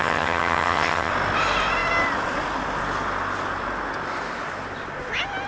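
Cats meowing: one short meow about two seconds in, and a second, lower meow near the end.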